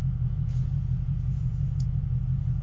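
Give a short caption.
BMW 750Li's 4.4-litre twin-turbo V8 idling steadily, heard from inside the cabin as an even low drone.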